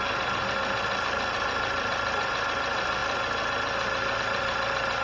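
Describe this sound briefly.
GM 1.5-litre turbocharged four-cylinder engine of a Chevy Malibu idling steadily, running after a vacuum pump replacement, with a faint steady whine over the idle.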